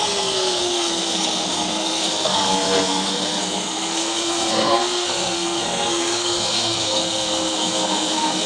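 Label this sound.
angle grinder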